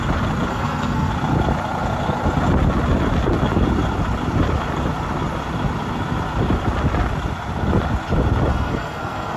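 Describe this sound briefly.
Freightliner Cascadia truck tractor's diesel engine idling with a steady, uneven low rumble.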